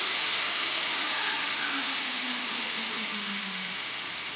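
Yatri Project Zero electric motorcycle's rear wheel, raised on a stand, whirring as it spins down, its pitch falling slowly under a steady rushing noise and the sound fading gently toward the end.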